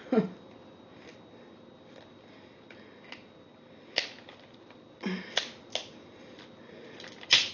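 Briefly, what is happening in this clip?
Crab shell being cracked and pulled apart by hand: a scattered series of sharp cracks and snaps.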